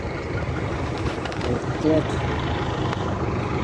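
Steady low hum of distant vehicle engines idling and running.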